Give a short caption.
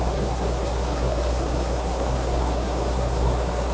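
Steady low hum and hiss of room tone.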